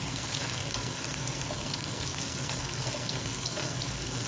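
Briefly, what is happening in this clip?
Cauliflower sizzling in a hot nonstick wok while it is stirred with chopsticks, which tick and scrape against the pan now and then.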